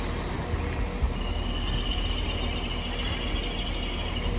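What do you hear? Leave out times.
Northern Class 195 diesel multiple unit moving slowly through the station: a steady engine drone over a low rumble of wheels on track.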